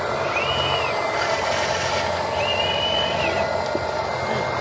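Radio-controlled model excavators at work: a steady whir of small motors and gearing, with two whines that rise, hold and fall back as a motor spins up and down, the first short and the second about a second long.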